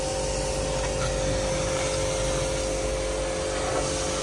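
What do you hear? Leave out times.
A motor-driven machine running steadily with a constant whine, with a few light knocks and rubbing sounds over it.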